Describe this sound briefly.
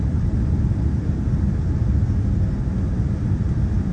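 Steady low rumble of engine and airflow noise inside the cabin of a Boeing 787 on night approach, with a faint steady hum.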